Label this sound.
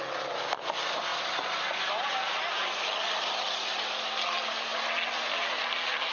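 race car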